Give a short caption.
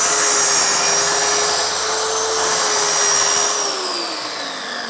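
Redstone plunge-cut circular saw on its guide rail starting up with a rising whine and running steadily as it makes a shallow 4 mm scoring cut through the melamine face of a board, the pre-cut that keeps the surface from chipping.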